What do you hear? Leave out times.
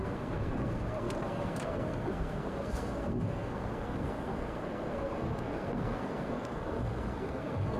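Steady wind and water noise on the open sea, with a few faint clicks.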